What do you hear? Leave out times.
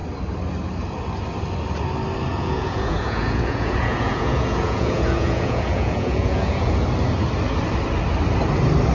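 Road traffic at a city intersection.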